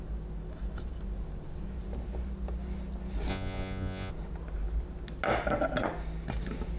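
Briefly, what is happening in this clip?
Carving knife scraping and cutting a jelutong block in faint, scattered strokes.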